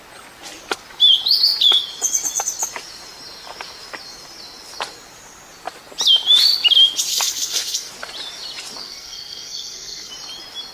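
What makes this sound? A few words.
bird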